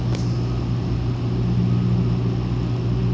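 A steady low machine hum over an even hiss, with one faint click about half a second in.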